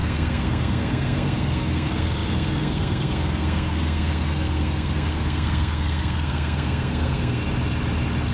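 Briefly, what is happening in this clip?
P-51D Mustang's Packard Merlin V-12 engine running steadily in flight, heard from inside the cockpit: a constant low drone under a broad rush of air noise, unchanging throughout.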